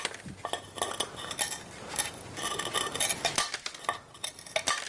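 Tile nippers biting small strips off the edge of a ceramic wall tile, which snap off between wet-saw slits in a series of sharp, crisp clicks at irregular intervals.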